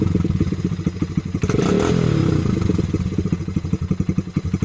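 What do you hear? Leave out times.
Dirt bike engine running with repeated throttle blips.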